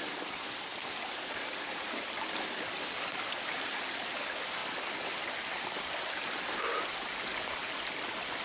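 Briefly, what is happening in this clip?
Footsteps of people and a dog walking over a mossy forest floor.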